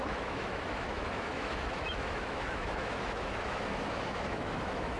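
Steady ambience of wind and sea: an even rushing of wind and open water with no distinct events.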